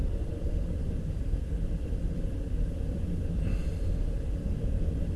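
Steady low rumble heard from inside a car cabin, with a distant double-stack intermodal freight train rolling past.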